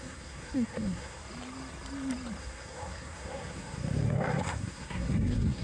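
Lion cubs growling as they feed on a kill: several short growls, then a louder, rougher growl about four seconds in.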